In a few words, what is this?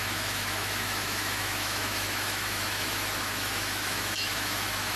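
background hiss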